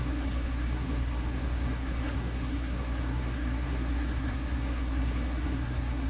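Steady low droning hum made of several held tones, with a fast flutter in its lowest part and an even loudness throughout.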